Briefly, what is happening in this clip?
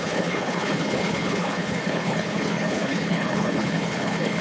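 Claas Lexion 8800 Terra Trac combine harvester running under load while harvesting barley: a steady mechanical drone of engine and threshing machinery, with a few constant whining tones.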